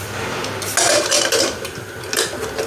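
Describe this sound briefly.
Aluminium pressure cooker's lid being fitted and its handles pressed together to lock.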